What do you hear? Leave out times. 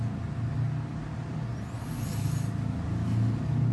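A low rumble that slowly builds louder, with a faint steady hum underneath.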